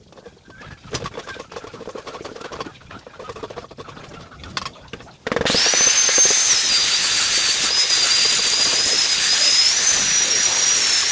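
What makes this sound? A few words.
paintbrush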